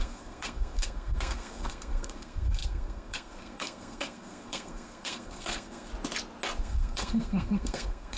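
Cat scratching granular litter in a plastic litter box to cover its stool: a run of sharp, scraping clicks, about two a second.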